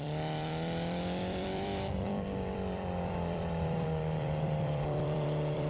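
The turbocharged four-cylinder of a BMW F30 330i, running through an aftermarket Armytrix turbo-back valved exhaust. The engine note rises over the first two seconds, then holds fairly steady as the car drives along.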